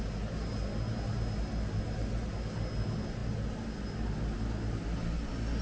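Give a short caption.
The turboprop engines and propellers of a Twin Otter floatplane, heard from inside the cabin as it taxis on the water.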